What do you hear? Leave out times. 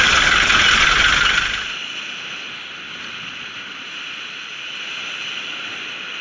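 A vehicle driving on a rough dirt road: loud engine and road noise with rattling.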